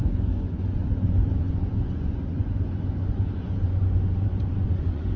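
Steady low rumble of a car driving on a wet road, heard from inside the cabin: engine and tyre noise with no change in pace.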